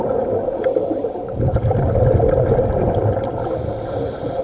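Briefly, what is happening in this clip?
Scuba breathing heard underwater.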